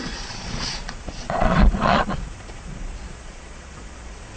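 Handling noise from a cardboard box and its plastic wrap, with one heavy thump about two seconds in as something is set down on a table.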